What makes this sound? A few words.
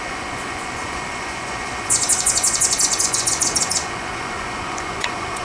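hummingbird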